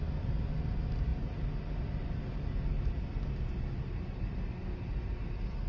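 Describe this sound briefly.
Car driving, heard from inside the cabin: a steady low engine and road rumble.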